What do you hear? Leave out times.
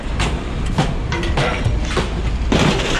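Scrap metal, washing-machine drums among it, being unloaded by hand and thrown onto a scrap pile: a steady run of clanks and knocks of metal on metal, over wind rumbling on the microphone.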